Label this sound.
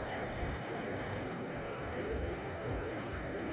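insects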